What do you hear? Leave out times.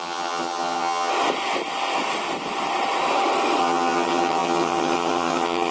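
Steady jet aircraft turbine noise on the apron: a thin steady whine over broad hiss, dipping briefly a few times.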